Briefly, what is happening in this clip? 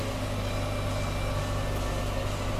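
Massey Ferguson MF6713 tractor's four-cylinder diesel engine running at a steady speed while the tractor works the field with its hand throttle set.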